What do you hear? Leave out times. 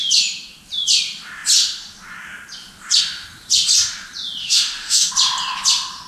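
Small birds chirping.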